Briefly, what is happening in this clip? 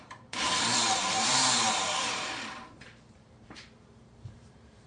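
Kawasaki Mule 500's electric starter motor whirring in two bursts as the starter relay is bridged.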